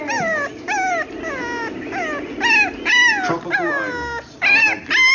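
A French bulldog puppy whining and crying in a crate: a string of short, high whines, each falling in pitch, about two a second, with a few louder yelps among them.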